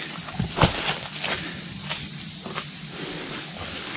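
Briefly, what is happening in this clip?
Footsteps on a forest trail, with a few sharper knocks.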